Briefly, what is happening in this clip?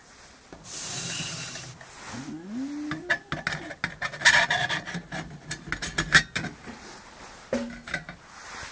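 Stainless-steel heater attachment for a camping gas stove being handled and fitted together: metal parts clinking, tapping and rubbing against each other.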